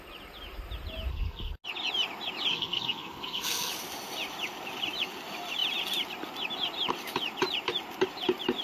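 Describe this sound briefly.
Chickens clucking among small birds chirping.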